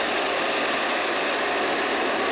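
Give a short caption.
Lockheed C-130H-30 Hercules landing and rolling down the runway.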